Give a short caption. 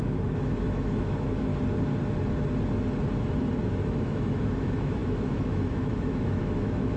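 Steady in-cabin drone of an Airbus A220 in flight, its Pratt & Whitney PW1500G geared turbofan engines running evenly, heard from a seat beside the wing. A faint steady hum runs through the noise.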